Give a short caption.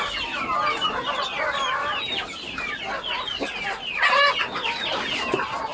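A flock of chickens clucking and calling continuously, many birds at once and overlapping.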